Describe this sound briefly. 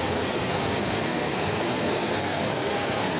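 Rushing water of a spring and stream overflowing after heavy rain.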